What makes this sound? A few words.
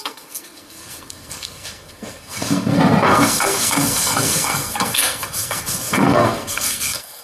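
metal toy parts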